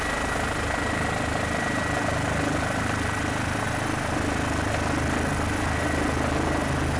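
Steady drone of a helicopter's rotor and turbine engine as heard inside the cabin, with a thin steady high tone running through it.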